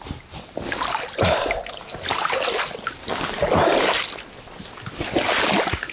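Wading steps in waders through shallow water and reeds, splashing and sloshing in irregular surges, three of them loudest, while an inflatable boat is towed along.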